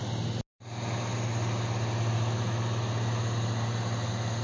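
Motor grader's diesel engine running steadily under load, a deep even drone. The sound cuts out completely for a moment just under half a second in, then carries on unchanged.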